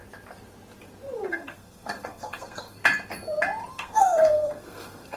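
Congo African grey parrot making soft whine-like calls: a short falling note, then a longer note that rises and falls, among small clicks and taps of it climbing on its rope and toys.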